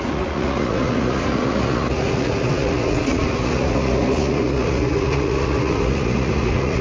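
Steady low hum of a household machine running, with a single sharp click about three seconds in.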